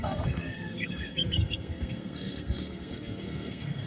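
Francolin (teetar) chicks peeping: a quick string of short chirps and rising calls in the first second and a half or so, over a low rumble.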